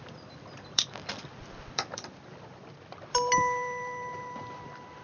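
A few light clicks and taps, then a single bright bell-like chime struck about two-thirds of the way in, ringing on and slowly fading.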